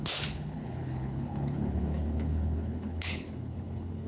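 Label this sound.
hammer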